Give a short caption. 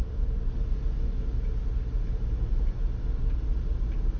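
Steady low engine and road rumble of a moving vehicle, heard from inside its cabin, with a faint steady hum over it.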